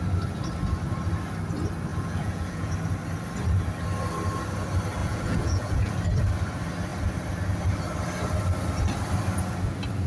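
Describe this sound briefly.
Vehicle cabin noise while driving: a steady low engine and road rumble with small bumps from the road surface.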